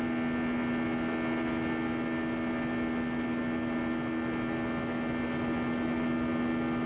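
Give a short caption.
Cabin noise of an Airbus A320-232 in flight, heard beside the wing: its IAE V2500 turbofan engines running at a steady setting with rushing air, a constant drone carrying a strong low hum and a row of higher steady tones.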